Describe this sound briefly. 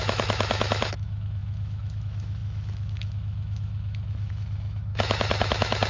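Airsoft electric gun (AEG) firing on full auto in several long bursts: a rapid, even clatter of the gearbox cycling.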